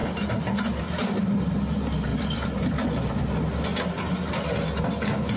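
Diesel engines running steadily as a Hitachi hydraulic excavator digs soil and rock beside an idling dump truck, with scattered short sharp clicks and knocks.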